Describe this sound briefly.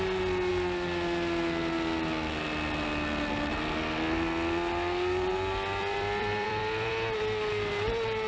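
A 600 Supersport race motorcycle's engine at racing speed, heard from the bike itself.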